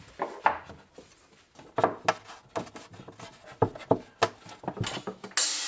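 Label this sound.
drill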